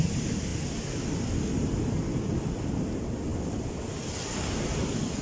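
Rough sea surf breaking and washing over a rocky shore, a steady churning rush of whitewater. The hiss of a breaking wave swells about three and a half seconds in.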